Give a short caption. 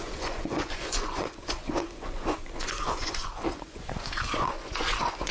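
Close-miked mouth crunching and chewing mouthfuls of shaved ice dusted with matcha, a dense, irregular run of crisp crunches.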